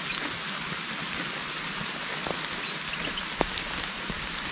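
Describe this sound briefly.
Steady patter of light rain on grass and leaves, with scattered sharp ticks of single drops.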